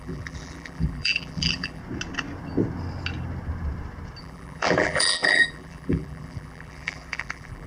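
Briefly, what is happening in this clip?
Scattered metallic clinks and clicks of hand tools and small metal parts being handled on a workbench while a die stock threads a carburettor throttle elbow.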